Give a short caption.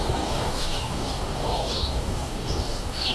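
Small birds chirping and twittering over and over.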